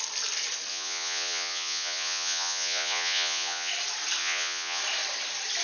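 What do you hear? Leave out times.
Water running from a wall tap and splashing steadily, with a baby held under the stream.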